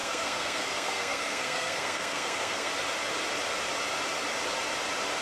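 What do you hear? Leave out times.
Dyson tower air purifier fan running: a steady rush of air with a faint, even motor whine in it.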